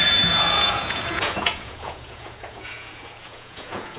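Referee's whistle: one long blast lasting nearly two seconds, over open-air pitch noise that slowly fades.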